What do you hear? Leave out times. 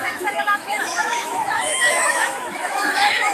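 A large crowd of people talking all at once: a continuous babble of many overlapping voices with no single speaker standing out.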